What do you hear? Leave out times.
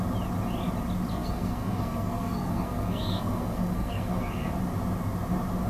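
Small birds giving a scatter of short high chirps over a steady low hum.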